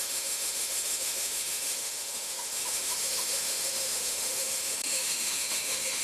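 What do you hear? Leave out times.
Bandsaw cutting through a thick block made of stacked wood strips, a steady cutting noise as the block is fed into the blade.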